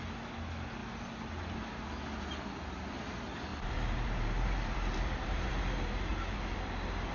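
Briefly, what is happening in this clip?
Heavy diesel dump trucks running and driving.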